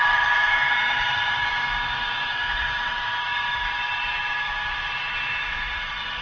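HO scale model diesel freight train running past on the layout: a steady whine that slowly fades as the train moves away.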